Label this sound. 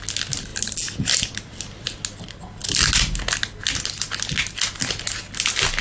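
foil wrapper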